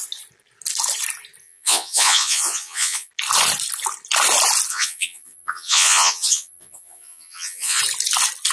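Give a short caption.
Hands groping and squelching through shallow muddy water and wet weeds, in short irregular splashy bursts with brief gaps between them.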